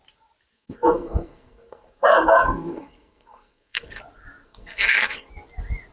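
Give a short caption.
A dog barking in a few short separate bursts.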